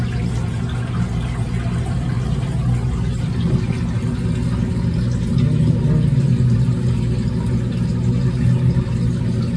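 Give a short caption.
A steady low hum, with a few faint wavering tones drifting above it.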